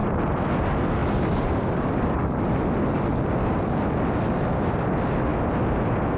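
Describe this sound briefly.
Steady, loud rush and rumble of wind on the camera microphone during a fast downhill descent, with no let-up.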